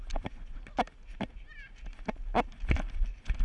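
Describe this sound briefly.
Children's shouts and shrill calls during outdoor play.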